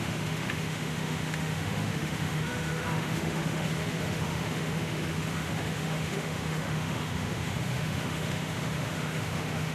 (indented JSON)
{
  "title": "W 40th St, New York, NY, USA - Josephine Shaw Lowell Memorial Fountain",
  "date": "2022-04-01 16:40:00",
  "description": "Sounds of water and kids running around the Josephine Shaw Lowell Memorial Fountain, Bryant Park.",
  "latitude": "40.75",
  "longitude": "-73.98",
  "altitude": "25",
  "timezone": "America/New_York"
}